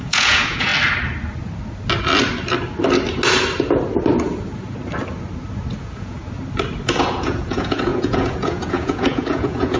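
Small metal parts and a hand screwdriver being handled on a fingerprint door lock. A sharp clack comes about half a second in, then a cluster of clicks and taps. In the last few seconds a run of quick small ticks follows as a mounting screw is turned into the lock's plate.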